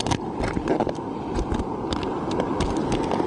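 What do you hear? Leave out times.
Rough ocean surf washing over a camera at water level: water sloshing and gurgling against the housing in rising and falling surges, with sharp ticks here and there.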